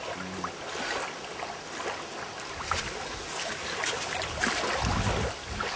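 Small waves lapping and splashing at a lake's edge, a continuous light wash of water with many little splashes. Wind buffets the microphone now and then in the second half.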